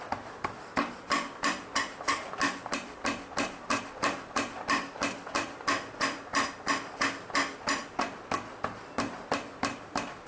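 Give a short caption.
Bhakri dough being patted flat by hand on a flour-dusted stainless steel plate.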